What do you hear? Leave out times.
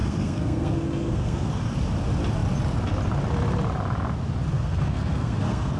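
Harley-Davidson V-twin motorcycles rumbling steadily as they ride past at low speed.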